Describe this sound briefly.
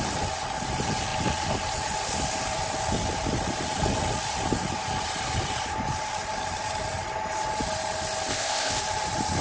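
Belt-driven wood lathe running, its electric motor giving a steady whine over an uneven rumble, while sandpaper is held against the spinning wooden dish.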